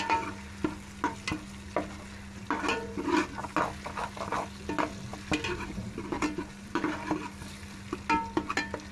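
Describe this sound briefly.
Steel ladle scraping and knocking against an aluminium pressure-cooker pot as masala is stirred.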